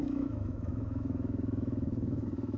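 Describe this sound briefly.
Dirt bike engine revving as it pulls away.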